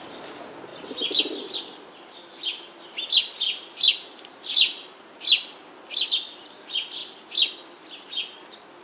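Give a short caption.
Birdsong.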